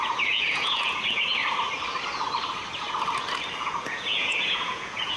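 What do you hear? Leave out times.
Dense chorus of wild birds calling over one another, many short repeated calls layered together.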